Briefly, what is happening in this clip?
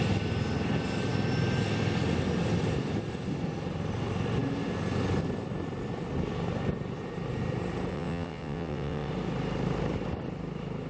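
Airbus H145M helicopter's twin turboshaft engines and rotors running on the ground, a steady mechanical noise with a thin turbine whine that slowly rises in pitch.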